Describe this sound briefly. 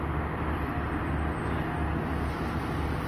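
Sri Lanka Railways Class S14 diesel multiple unit power car pulling into a station, its diesel engine running with a steady low drone.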